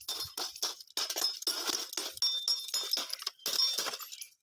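Thick glass being struck and broken up, its shards clinking and cracking against each other in a rapid, irregular run of sharp ringing clinks, about four or five a second, with a short pause near the end.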